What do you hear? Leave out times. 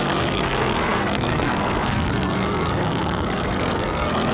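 Small dirt bike engine running under way, heard from the bike itself: its pitch climbs and drops back several times as the throttle is worked, over a steady rush of wind and engine noise.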